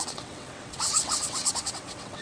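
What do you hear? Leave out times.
A pen writing on a football's panels: faint, scratchy strokes in short bursts with pauses between them.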